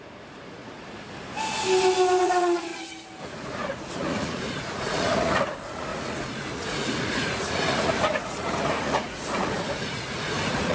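An ED4M electric multiple unit sounds its horn once, for about a second, about one and a half seconds in. It then rolls past with its wheels clicking rhythmically over the rail joints.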